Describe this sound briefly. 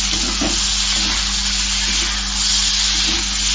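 Potato cubes, onions and green peppers sizzling in oil in a kadai while a spatula stirs them, scraping and tapping against the pan.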